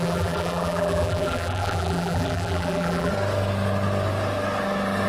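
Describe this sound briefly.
Diesel engines of a Sonalika tractor and an Arjun tractor running hard under full load as the two tractors pull against each other, hitched back to back. A steady deep drone that wavers slightly.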